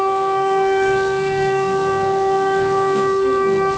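Train horn sounding one long, steady blast at a single pitch with strong overtones, over a low rumble.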